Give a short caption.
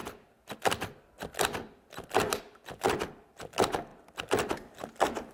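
A DeWalt and a compact Milwaukee cordless drill, locked chuck to chuck and driven against each other, run with a steady motor hum.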